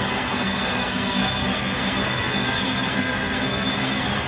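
Diesel-electric locomotives, CLF and CLP class, running with a steady low engine drone and a thin steady whine above it. A brief hiss comes near the end.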